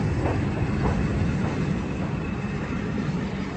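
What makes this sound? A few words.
diesel locomotive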